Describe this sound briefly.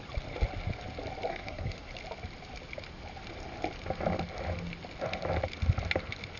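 Underwater ambience heard through a camera housing.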